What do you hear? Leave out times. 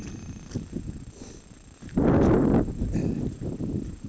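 Mitsubishi Pajero driving along a rough, rocky off-road track.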